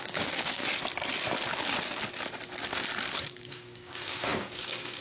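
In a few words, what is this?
plastic wrapper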